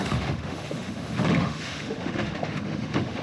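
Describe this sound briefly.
Water slapping against a small boat's hull, with wind buffeting the microphone: irregular splashes and knocks over a steady rush.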